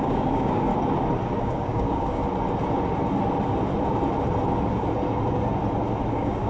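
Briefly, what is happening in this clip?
Steady drone of engine and road noise inside a truck cab cruising at about 50 mph.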